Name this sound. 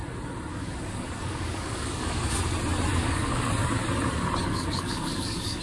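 car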